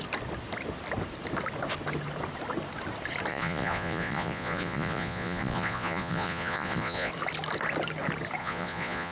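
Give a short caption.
Water lapping and splashing along the hull of a Hobie kayak under way.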